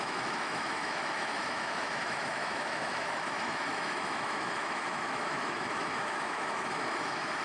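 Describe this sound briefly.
Bernz-O-Matic hand torch blasting its flame into a small pipe furnace, a steady, loud, unbroken rush of burning gas. The furnace is at full heat, bringing a crucible of metal up to melt.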